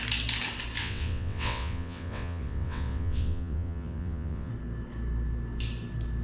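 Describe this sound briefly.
A cat chewing dry food: intermittent clusters of small sharp crunches, over a steady low hum.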